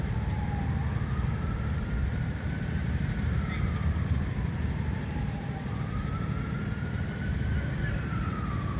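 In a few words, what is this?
siren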